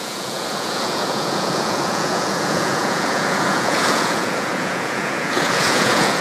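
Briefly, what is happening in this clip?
Mediterranean surf breaking on a sandy beach: a steady wash of foam rushing over the sand, with four louder wave crashes.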